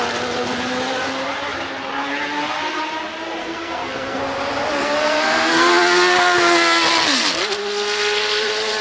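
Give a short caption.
Judd EV 3.5-litre V8 of a Leyton House March Formula One car revving hard on a hillclimb run. The engine pitch climbs and falls sharply again and again as the gears change up and down, over several separate passes.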